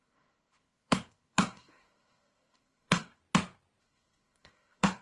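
Folding knife blade stabbed into a taped cardboard box: sharp thuds in pairs about half a second apart, three times over.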